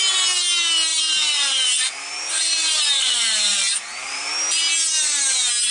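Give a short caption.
Handheld rotary tool grinding into the plastic shell of a Nerf blaster. The motor runs loudly, and its pitch sags again and again as the bit bites in under load and recovers as it eases off, with a few brief breaks.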